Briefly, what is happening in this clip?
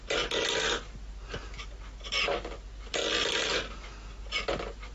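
An irregular run of short, harsh noisy sounds.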